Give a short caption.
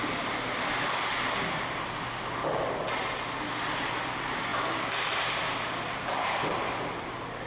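Ice hockey play in an indoor rink: a steady wash of skate and rink noise with several sharp knocks and clacks of pucks and sticks against the boards and ice.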